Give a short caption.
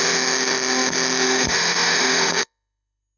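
MIG welding arc buzzing steadily, with a handful of sharp pops scattered through it.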